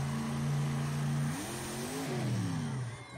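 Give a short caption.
Monster truck engine at full throttle, loud.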